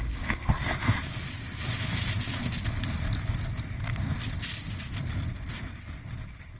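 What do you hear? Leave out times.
Strong wind buffeting a chest-mounted GoPro's microphone while skiing fast through 80 mph gusts.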